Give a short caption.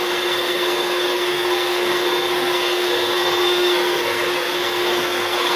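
Electric hand mixer running steadily, its beaters whipping cream for a cream-cheese filling in a stainless steel bowl.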